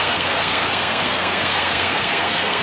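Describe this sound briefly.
Automatic wire nail making machine running at speed: a loud, steady, fast mechanical clatter over a low motor hum as it cuts and heads nails from wire.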